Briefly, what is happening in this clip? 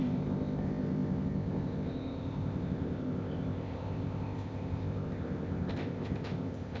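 MAN A22 Euro 5 city bus driving, heard from inside the passenger cabin: a steady drone of its diesel engine and road noise, with a steady whine and scattered light rattles from the interior fittings.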